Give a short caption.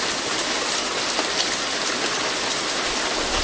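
Steady rain sound, an even, dense hiss of falling rain.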